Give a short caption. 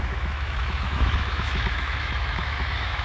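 Fiat 615DT tractor's diesel engine running steadily under load while pulling a three-furrow plough through the soil.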